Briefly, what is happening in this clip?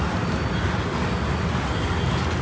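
Steady low rumbling background noise.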